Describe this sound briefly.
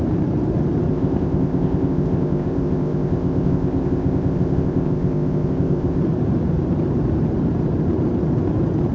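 Steady deep cabin drone of a Boeing 737-700 in flight: engine and airflow noise heard from a passenger seat, with no change in level.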